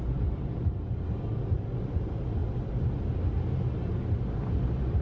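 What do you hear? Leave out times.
Automatic tunnel car wash heard from inside the car: a steady low rumble of the wash machinery, with water and soapy spray and spinning brushes washing over the windshield.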